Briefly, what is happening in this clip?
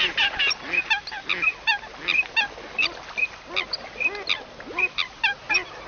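A flock of common coots with teal and pintail ducks calling.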